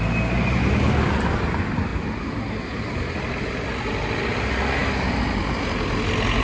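Steady street traffic noise: motor vehicles running by with a low rumble.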